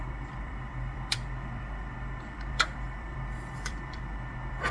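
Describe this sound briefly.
A few sharp, separate clicks from handling a Logitech MX Master mouse during repair.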